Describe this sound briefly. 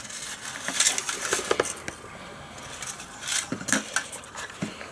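Hands breaking open the chocolate shell of a Kinder Surprise egg and handling the plastic toy capsule inside.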